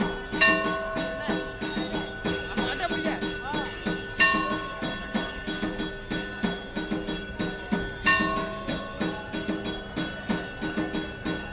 Mumbai, Dadar central, Railway temple